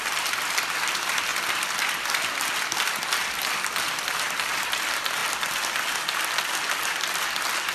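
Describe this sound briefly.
Audience applauding steadily: dense, even clapping that keeps up without a break.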